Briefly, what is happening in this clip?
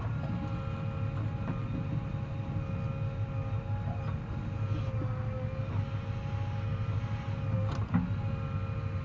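JCB 3DX backhoe loader working its backhoe arm. The diesel engine runs steadily under a high hydraulic whine that wavers slightly in pitch, with a few sharp clunks from the arm and bucket.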